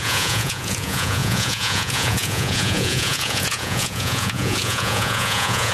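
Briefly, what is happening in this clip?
Dry, powdery dirt crumbled in the hands and poured back into a metal tub.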